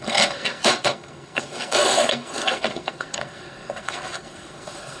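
Fiskars sliding paper trimmer cutting cardstock: a sharp click about a second in, then the cutting head scraping along the rail as it slices, with smaller clicks and paper rustling. The blade is worn dull and leaves rough edges.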